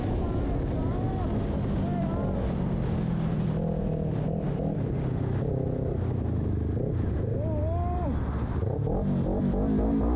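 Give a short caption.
Kawasaki Ninja ZX-10R's inline-four engine running while riding in traffic, its pitch slowly rising and falling with the throttle, under steady wind rush on the helmet microphone.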